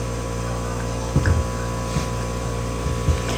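Steady low electrical hum with faint steady tones above it, with a soft knock about a second in and a sharper knock at the very end.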